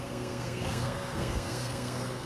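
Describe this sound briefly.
Powered in-mast furling gear and winch on an Oyster 565 yacht running with a steady hum as the mainsail is rolled into the mast to take in a reef, over wind and water noise.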